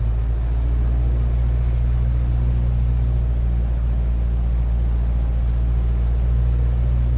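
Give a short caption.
Propeller plane's engine running steadily at low power.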